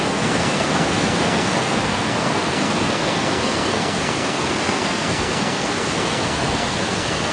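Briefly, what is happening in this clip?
Ocean surf: a continuous rush of waves breaking and washing onto the shore.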